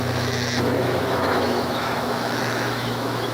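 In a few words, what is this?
cockatoo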